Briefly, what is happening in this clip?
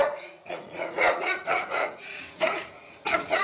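Dog barking rapidly and over and over at a stranger, territorial barking to keep them from entering the house.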